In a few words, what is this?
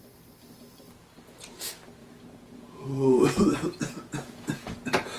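cough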